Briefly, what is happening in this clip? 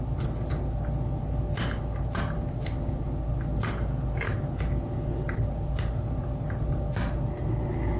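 Metal lock pick and tension wrench clicking against the pins and keyway of a brass challenge-lock cylinder during single-pin picking: irregular sharp clicks, a few louder than the rest, over a faint steady hum.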